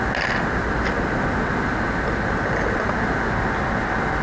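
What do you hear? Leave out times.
Steady hum of an assembly plant floor.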